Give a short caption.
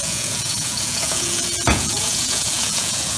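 Food sizzling in oil in a nonstick frying pan, a steady hiss.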